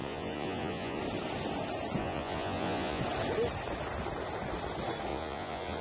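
Muddy floodwater rushing and churning in a steady wash, with a short pitched sound about three and a half seconds in.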